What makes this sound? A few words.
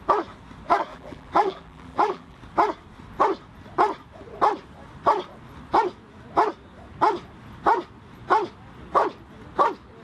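dog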